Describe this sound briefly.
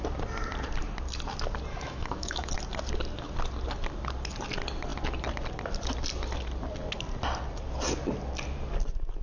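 Close-miked chewing and biting of slippery wide flat noodles and squid in a thick sauce, a steady run of small wet clicks.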